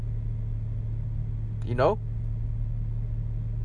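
A steady low rumble or hum throughout, with a man briefly saying "you know?" about two seconds in.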